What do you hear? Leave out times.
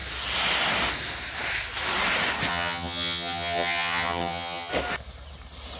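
Paddy rice grains pouring out of a woven plastic sack onto a tarpaulin, with the sack rustling and crinkling as it is tipped and shaken, in uneven surges of hissing noise.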